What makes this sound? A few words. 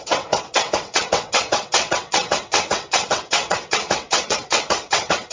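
power hammer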